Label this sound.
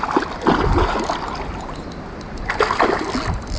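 water splash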